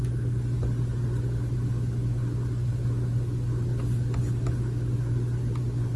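Steady low hum with a few faint, short clicks.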